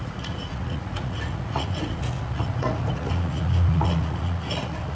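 Light metallic clicks and clinks of lawn tractor mower deck parts being handled, four or so spread out, over a low steady hum.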